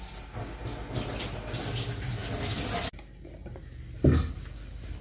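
Prawn masala sizzling in a covered pan under a glass lid, a crackly hiss that grows louder and then cuts off suddenly about three seconds in. A single soft thump follows about a second later.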